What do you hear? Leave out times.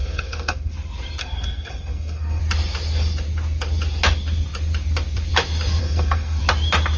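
Irregular small clicks and taps of hands and tools handling parts on a Stihl 026 chainsaw's carburetor, over a steady low hum.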